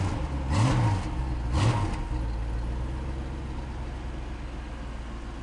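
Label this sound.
car engine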